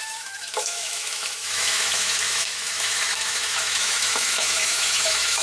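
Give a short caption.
Marinated chicken pieces tipped with a wooden spatula from a glass bowl into hot coconut oil in a nonstick pan. A few knocks of spatula and bowl come first.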